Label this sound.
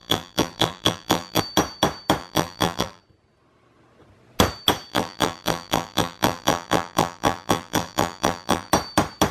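hammer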